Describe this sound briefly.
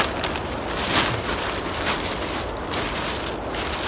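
Black plastic garbage bags rustling and crinkling as they are shaken out and handled, in irregular swells.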